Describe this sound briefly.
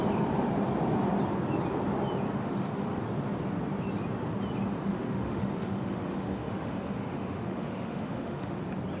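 Road traffic noise: a steady hum of passing cars and engines.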